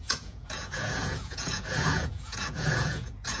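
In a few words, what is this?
chainsaw file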